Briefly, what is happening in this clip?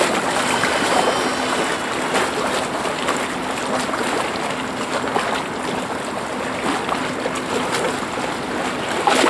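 Small lake waves lapping and splashing over a steady wash of moving water.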